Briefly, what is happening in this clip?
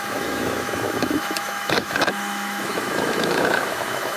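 Hand sanding on a wooden knife handle: abrasive paper rubbed back and forth in uneven strokes, over a steady background hum.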